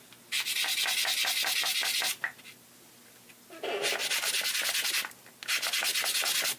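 Wooden orange stick (cuticle pusher) rubbed back and forth on a hand-held sanding pad to clean and sharpen its tip: quick scratchy strokes, about six a second, in four bouts with short pauses between.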